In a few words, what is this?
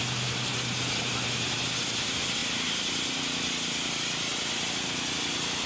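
steam locomotive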